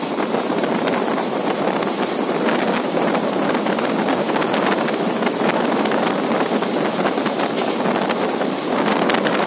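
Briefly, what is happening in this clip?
Passenger train running at speed, heard from on board.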